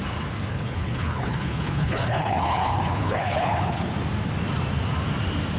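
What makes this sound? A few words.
traffic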